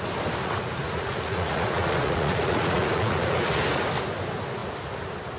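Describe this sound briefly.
Waves washing in slow surges.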